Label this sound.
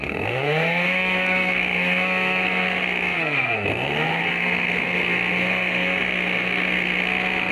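brush cutter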